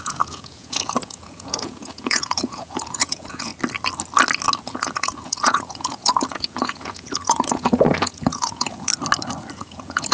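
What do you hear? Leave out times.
Close-miked chewing of honeycomb on warm kirimochi rice cake.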